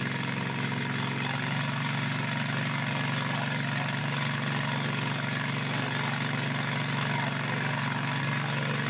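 A large engine running steadily, a constant low hum with a broad hiss over it.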